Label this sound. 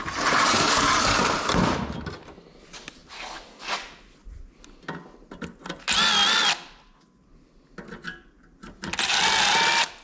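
power drill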